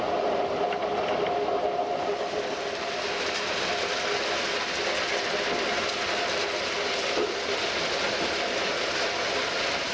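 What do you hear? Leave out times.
Ballast train running on the track.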